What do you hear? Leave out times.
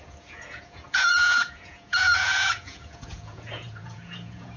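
Lutino cockatiel vocalising.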